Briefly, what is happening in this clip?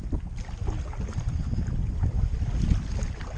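Kayak paddle strokes: the blades dipping and splashing in the water at an uneven pace, with drips falling off them.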